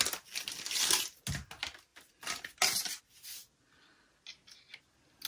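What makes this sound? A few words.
plastic packaging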